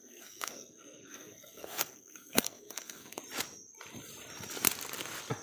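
Footsteps and rustling through leafy undergrowth, with irregular snaps and crunches of stems underfoot, the sharpest a little under two and a half seconds in. A steady high cricket drone runs underneath.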